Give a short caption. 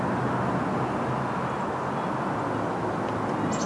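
Steady hum of distant road traffic with no vehicle passing close.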